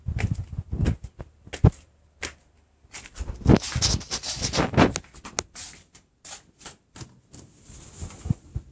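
Footsteps on a tiled floor and small handling clicks. About three and a half seconds in, a sharp knock and a second or so of rolling hiss as a sliding glass patio door is pushed open. Near the end, a soft swish as a sheer curtain brushes past.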